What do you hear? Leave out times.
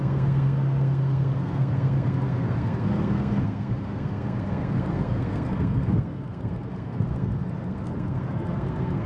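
Car engine and road noise heard from inside the cabin at highway speed.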